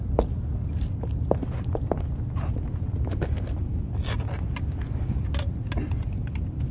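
Footsteps and shoe scuffs on pavement, a run of short, irregular taps over a steady low background rumble.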